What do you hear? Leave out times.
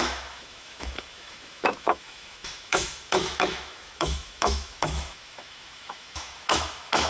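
Hammer driving nails into a sawn-timber floor frame.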